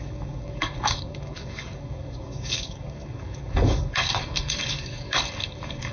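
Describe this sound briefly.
Close kitchen handling sounds: a spoon clicking, tapping and scraping against a bowl as cooked rice is mixed with herb flakes, plastic containers and plastic wrap handled.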